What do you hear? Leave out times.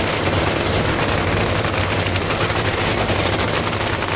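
Supercharged nitromethane-burning V8 of a nitro drag-racing car idling steadily, its exhaust a rapid, harsh crackle over a low, even drone.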